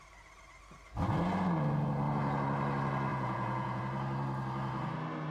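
Ferrari GTC4Lusso's V12 cold start: the engine fires about a second in with a quick rising rev flare, then settles into a steady, fast cold idle.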